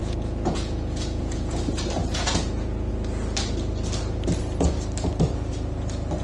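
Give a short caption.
Rhodesian Ridgeback puppy playing with a plush toy on a hardwood floor: an irregular run of claw clicks, paw scuffs and soft taps as it shakes, pushes and paws the toy.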